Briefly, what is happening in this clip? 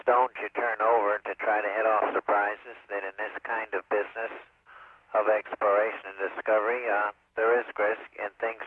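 A man speaking over the shuttle's air-to-ground radio link, his voice narrow-band and telephone-like.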